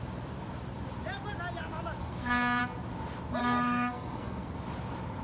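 A boat's horn sounding two short blasts about a second apart, over a steady low engine hum from the small craft under way.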